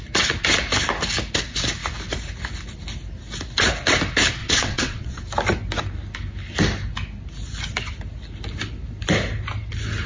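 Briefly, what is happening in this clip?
Tarot cards being shuffled by hand and laid down on the table: a faint run of quick, irregular card flicks and taps, with a few sharper single taps.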